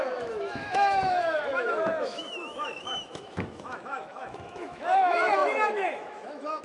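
Indistinct shouting voices in a fight arena, with a single sharp thud of a blow landing about three and a half seconds in. A short warbling whistle comes just before it.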